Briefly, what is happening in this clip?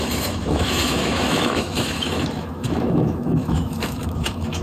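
Dish-soap lather on a sponge being squeezed and worked.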